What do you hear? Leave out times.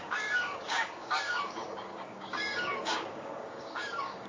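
Birds calling.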